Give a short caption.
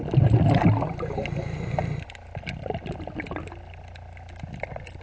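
Underwater scuba breathing.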